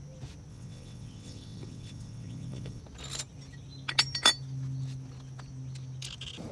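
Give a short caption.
Light metallic clinks and rattles of lug nuts being handled and spun onto the wheel studs by hand, as scattered small ticks.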